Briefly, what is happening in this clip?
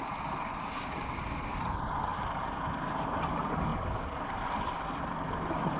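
Wind buffeting the microphone and water washing against the hull of a boat drifting at sea, a steady rushing noise.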